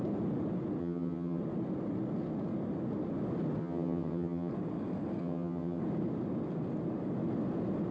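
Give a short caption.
Steady roar inside the cabin of a Boeing 737-500 in flight, from its CFM56 turbofan engines and the air rushing past the fuselage.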